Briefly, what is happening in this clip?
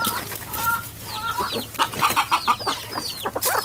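Chickens feeding. Chicks peep all through with short, high, downward-sliding peeps.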